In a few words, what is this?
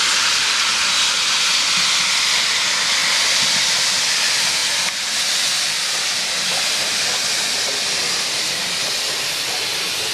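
steam locomotive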